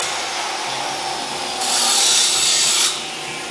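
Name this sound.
pipe bender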